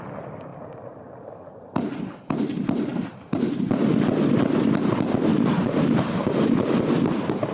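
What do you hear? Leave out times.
Riakeo 'Shameless' 101-shot, 30 mm-tube firework compound firing: a rapid, continuous barrage of shots launching and bursting.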